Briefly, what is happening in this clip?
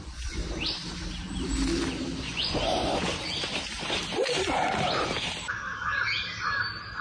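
Small birds chirping in woodland: many short, high calls one after another, faint.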